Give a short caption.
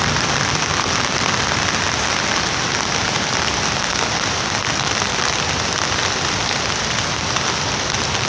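Steady rain falling, an even hiss with scattered ticks of single drops.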